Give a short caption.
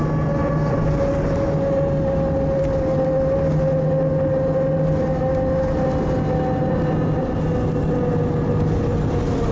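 City bus driving, heard from inside the passenger cabin: a steady engine and road hum with a whining tone on top.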